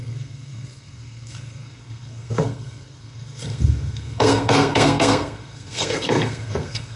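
A spatula knocking and scraping against a pan while biryani rice is being mixed: irregular knocks, the loudest bunched together about four to five seconds in, over a low steady hum.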